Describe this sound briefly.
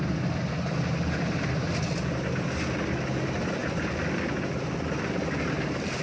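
Portable concrete mixer running steadily, its engine humming as the drum turns and mixes wet concrete, with a few scrapes of a shovel in the wet concrete.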